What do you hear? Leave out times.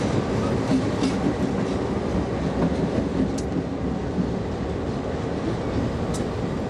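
A loaded stone train of freight hopper cars rolling along the track, giving a steady, unbroken rolling noise of wheels on rails.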